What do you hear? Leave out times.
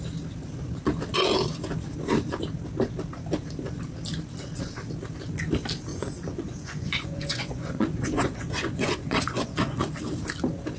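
Chewing and eating sounds of fried rice and noodles: scattered short, faint mouth clicks and smacks.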